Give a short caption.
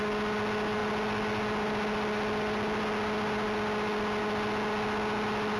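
Thunder Tiger Raptor radio-controlled helicopter in flight, its small glow-fuel engine and wooden-bladed rotor running steadily at close range, heard from a camera on the airframe.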